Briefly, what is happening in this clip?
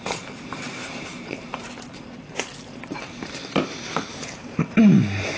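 Close-miked eating: chewing and lip smacks, with scattered clicks of chopsticks against a small bowl.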